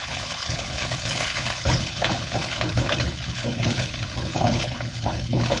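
Red bell pepper pieces sizzling quietly in oil in a nonstick wok while a spatula stir-fries them, with light scrapes and clicks of the spatula against the pan.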